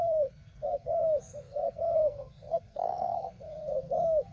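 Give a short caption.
Spotted doves cooing over and over in quick runs of short, deep, falling coos, the notes at times overlapping as two birds call against each other in a cooing contest.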